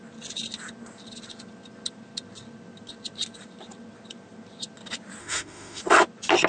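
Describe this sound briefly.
Metal palette knives scraping and clicking as filler putty is spread on a wooden rudder and worked on a mixing plate: faint scattered scratches and light ticks.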